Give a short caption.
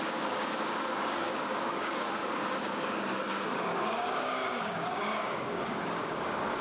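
McLaren M8E Can-Am car's 7.2-litre V8 idling steadily, blipped a few times so the revs briefly rise and fall.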